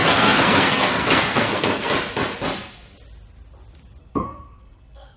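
Audience applauding, dying away about two and a half seconds in. Then a single steel-tip dart strikes the bristle dartboard with one sharp thud.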